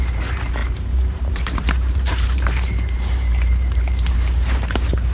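Wild boars stepping and rooting through dry leaf litter and twigs: scattered rustling and crackling with sharp snaps, the loudest about one and a half seconds in and another about five seconds in, over a steady low hum.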